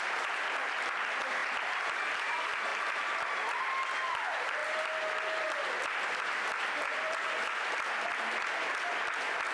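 Audience applauding steadily, with a few voices calling out over the clapping.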